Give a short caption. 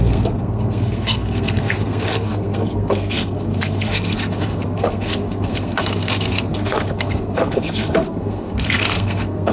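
Soft rustling and light clicks of hair bows, headband and crinkle-cut paper shred being handled and set into a cardboard gift box lined with tissue paper.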